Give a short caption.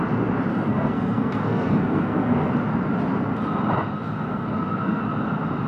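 Steady running noise of the Kintetsu Shimakaze express train heard inside the passenger cabin: a low, even rumble with a faint high whine.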